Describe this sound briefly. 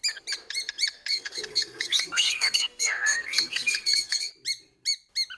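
Cockatiel whistling and chirping a fast run of short, clear notes.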